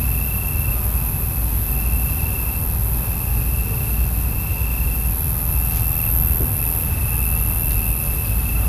R. das Portas, Portugal - Insects at night
Braga, Portugal